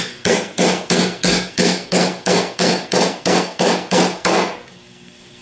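A ball-peen hammer tapping a socket to drive the rear bearing of a Ford 6G alternator into the rear plate. About fifteen even taps come at roughly three a second, each with a short ring. After a pause, a couple of quick taps come near the end.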